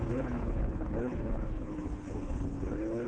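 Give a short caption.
Twin-cylinder two-stroke engine from a 1979 Arctic Cat El Tigre 5000 snowmobile, driving a go-kart under way.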